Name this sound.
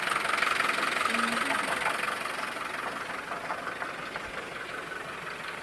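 truck engine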